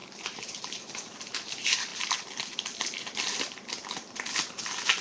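Foil trading-card pack wrapper being crinkled and pulled open by hand: a continuous run of small crackles and rustles.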